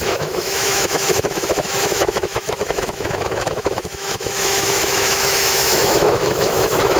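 Motorboat under way: a steady engine drone under heavy wind buffeting on the microphone, with water rushing past the hull.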